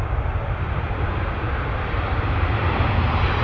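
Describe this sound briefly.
Boeing 737 MAX jet with CFM LEAP-1B turbofan engines passing by.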